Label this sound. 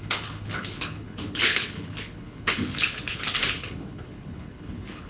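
handling noise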